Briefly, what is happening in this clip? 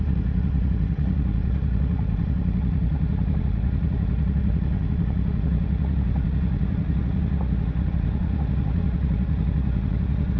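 Yamaha MT-10's crossplane inline-four engine running at a steady, unchanging pitch.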